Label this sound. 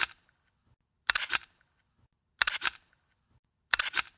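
camera shutter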